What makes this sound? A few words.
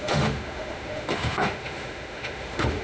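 concrete blocks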